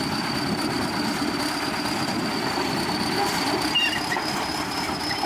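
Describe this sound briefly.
Crawler bulldozer's diesel engine revving up and running hard.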